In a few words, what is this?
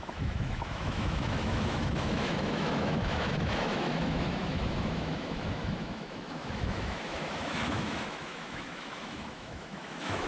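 ocean waves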